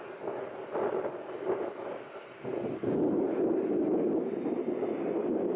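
Jet engines of a taxiing Boeing 737-800 (CFM56-7 turbofans) at taxi power, a steady rushing noise that grows louder and steadier about two and a half seconds in.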